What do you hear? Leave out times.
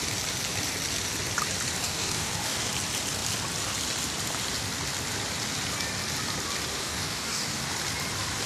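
Falling water: a steady, high-pitched hiss with no breaks or distinct events.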